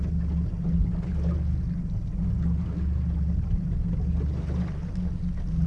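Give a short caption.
Outboard motor of a small aluminium boat running at low trolling speed, a steady low drone.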